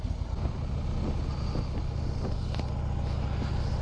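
Harley-Davidson touring motorcycle's V-twin engine running steadily under the rider, a deep even engine note with a haze of road noise above it.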